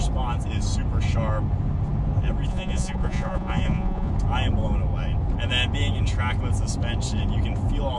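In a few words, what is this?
car engine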